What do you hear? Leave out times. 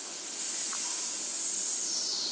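Performers hissing a long 'sss' with their mouths, as called for by 'SSSSSS' symbols in a contemporary score, in two swells that rise and fade.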